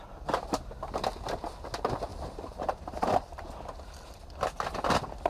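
Loose wooden planks clattering and knocking underfoot as people clamber over a pile of scrap lumber, in quick irregular knocks throughout.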